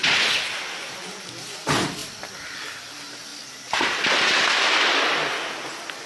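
Distant gunshots during a gunfight, four sharp reports spaced a second or two apart, each followed by a long rolling echo; the one about three and a half seconds in echoes the longest.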